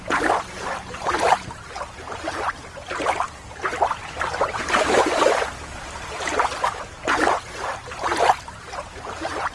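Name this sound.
water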